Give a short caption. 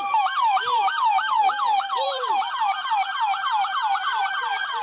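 Police vehicle siren sounding continuously.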